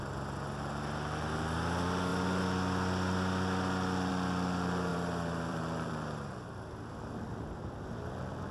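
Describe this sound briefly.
Tandem paramotor's engine and propeller running in flight, over a rush of air.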